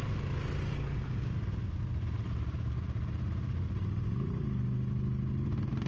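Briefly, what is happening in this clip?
Quad bike (ATV) engine running off-road, its pitch rising and falling with the throttle.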